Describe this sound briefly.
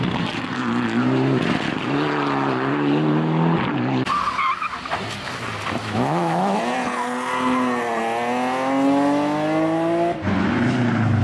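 A series of rally cars, among them a Mitsubishi Lancer Evolution and Opel Kadett coupés, driven hard on a tarmac stage. The engines rev up and drop repeatedly through the gear changes, with tyre squeal. The sound changes abruptly several times as one car gives way to the next.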